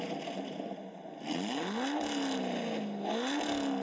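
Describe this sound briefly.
A car engine revving.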